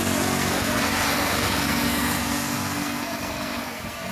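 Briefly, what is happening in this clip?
A motor vehicle driving past on the road.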